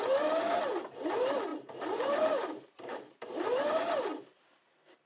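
Husqvarna Viking electric sewing machine stitching a seam in four short stop-start runs. In each run the motor's whine rises and then falls in pitch as it speeds up and slows down. It stops a little past three-quarters of the way through.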